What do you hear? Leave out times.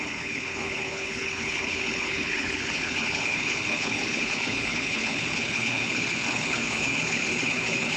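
Napkin paper folding machine running: a steady, dense mechanical clatter from its folding and cutting rollers, with a steady high whine.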